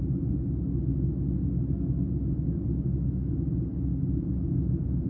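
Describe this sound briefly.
Steady low rumble of a Boeing 737-800's CFM56-7B engines and rushing airflow, heard inside the passenger cabin while the airliner is airborne shortly after takeoff.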